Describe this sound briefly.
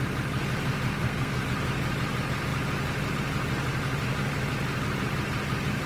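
Pickup truck engine idling steadily, an even low hum with a fast, regular pulse.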